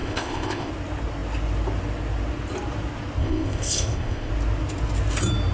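Light taps and small clinks on a flat metal tawa as garlic pieces are dropped among the raw masala, with one short sharp clink about three and a half seconds in and another near the end, over a low steady hum.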